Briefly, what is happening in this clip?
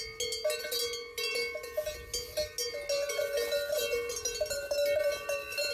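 Bells on grazing cows' collars clanking and ringing irregularly as the cows move their heads.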